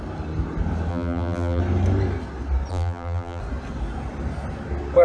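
Car interior noise while driving: a steady low engine and tyre rumble, with the engine note rising for a couple of seconds as the car accelerates, then dropping back.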